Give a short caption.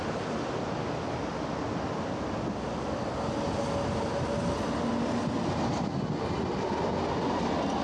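Tram passing on street track.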